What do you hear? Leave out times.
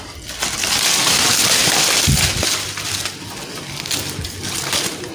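Grapevine leaves and canes rustling and crinkling as they are handled, in several spells, with sharp clicks of hand pruning shears scattered between them.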